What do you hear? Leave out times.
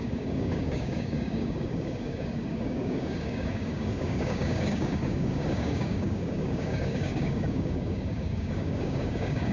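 Empty coal hopper cars of a freight train rolling past: a steady rumble of steel wheels on the rails with a clickety-clack over the rail joints, swelling louder a few times.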